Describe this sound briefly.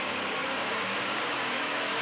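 The supercharged engine of a two-wheel-drive pulling truck running hard under load as it drags the weight sled, growing gradually louder, its pitch wavering slightly.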